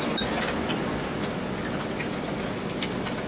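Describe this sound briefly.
Chopsticks and a spoon clicking and tapping against a stainless steel bowl while picking up food.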